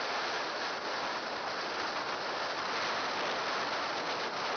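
Loud, steady rush of wind over a helmet-mounted camera on a motorcycle at freeway speed, drowning out most of the engine.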